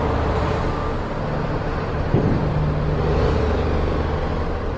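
Motorcycle engine running at low speed as the bike rides off a ferry's car deck and down its loading ramp: a steady low hum, with a single sharp knock about two and a half seconds in.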